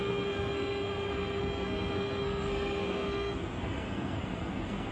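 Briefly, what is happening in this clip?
Mexico City Metro Line 2 rubber-tyred train running, a steady loud rumble and hiss.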